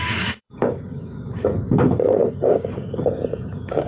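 A loud, steady power-tool whir cuts off abruptly about half a second in. It is followed by irregular knocks and clatter from handling on wooden planks.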